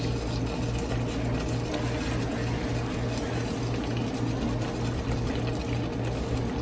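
Chicken pieces cooking in their juices in a large aluminium pot, a steady bubbling hiss, with a wooden spoon stirring through them. A steady low hum runs underneath.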